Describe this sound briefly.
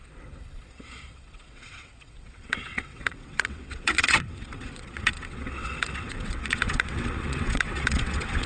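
Skis running over snow, a steady hiss with a low rumble and scattered sharp clicks and knocks.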